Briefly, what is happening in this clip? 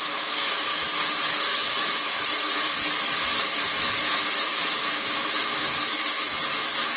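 Angle grinder grinding an old high-carbon steel metalworking file clamped in a vise, shaping it into a knife blade: a loud, steady high-pitched grinding whine of disc on steel.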